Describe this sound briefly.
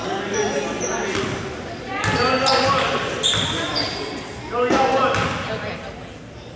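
A basketball bouncing on a hardwood gym floor, a few sharp knocks as the free-throw shooter dribbles at the line, among echoing voices in the gym, with a few short high squeaks.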